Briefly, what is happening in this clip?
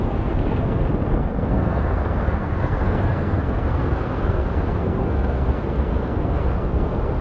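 Air rushing over a head-mounted camera's microphone as a skydiver flies under an open parachute canopy: a loud, steady rumbling wind noise.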